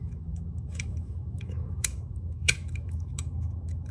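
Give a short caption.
Pliers gripping and twisting a stuck screw out of a small metal part: irregular sharp metal clicks and snaps, over a steady low hum.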